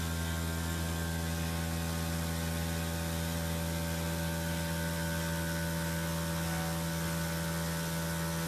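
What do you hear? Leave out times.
Spindle of a 2004 Intermac Pro CNC stone centre running as its tool works around a cutout in a stone slab: a loud, steady machine hum with several held tones.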